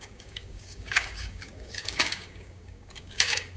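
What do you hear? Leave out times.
Magna-Tiles, plastic magnetic building tiles, clicking and clacking against each other as they are picked up and handled: a few separate sharp clicks.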